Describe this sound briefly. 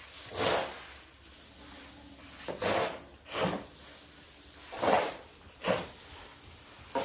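Shovel scooping and tossing grain feed of barley and corn onto a pile to mix it.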